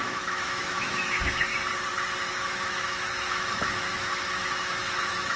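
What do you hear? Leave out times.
RCA 3700F cassette deck's tape transport running: a steady whir from the capstan motor and belt-driven flywheel, with faint crackles.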